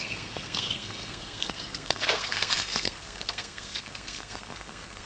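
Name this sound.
bird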